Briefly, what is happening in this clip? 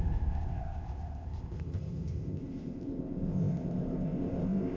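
BMW car engine heard from inside the cabin under hard driving on a sprint course. The pitch climbs and drops again and again as it accelerates, shifts and slows for corners.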